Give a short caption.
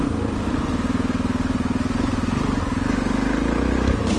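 Yamaha Ténéré adventure motorcycle engine running at a steady, moderate speed under the rider, rising and falling only slightly.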